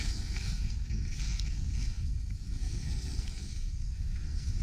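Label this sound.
skiing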